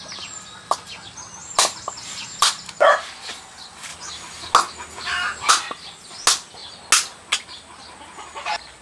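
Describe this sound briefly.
Small birds chirping in the background of a rural yard.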